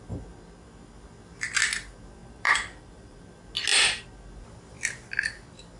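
Eggshells clicking and tapping while eggs are separated by hand: a string of light taps, the loudest a sharp crack with a short ring about three and a half seconds in as an egg is broken, then small crackles as the shell is pulled apart.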